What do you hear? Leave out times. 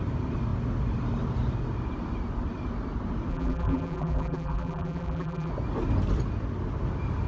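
A 1966 Jeep Wagoneer heard from inside the cabin while driving.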